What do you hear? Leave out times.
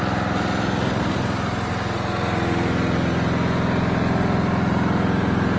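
Briggs & Stratton engine of a Jacobsen Homelite RMX 8E rear-engine riding mower running steadily.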